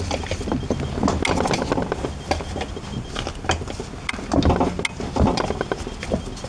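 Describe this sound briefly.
Metal hand tools clinking, tapping and scraping against the metal parts of a 1970s Honda 125 SOHC motorcycle engine during a teardown. Scattered sharp clinks are broken by several short bursts of rapid clicking.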